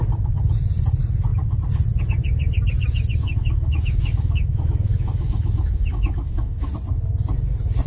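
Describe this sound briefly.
Chickens clucking in short repeated notes over a steady low rumble.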